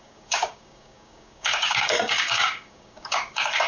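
Typing on a computer keyboard: a brief keystroke about half a second in, a quick run of keystrokes from just under two seconds in, then another short flurry near the end.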